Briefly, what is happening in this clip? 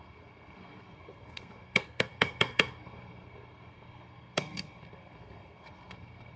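Miniature metal spatula clinking and scraping against a small stainless-steel pan while stirring sautéed squash and string beans. Sharp clinks come scattered through.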